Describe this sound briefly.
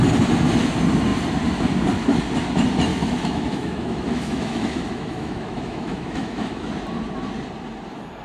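IE 201 Class diesel locomotive 207 passing close by.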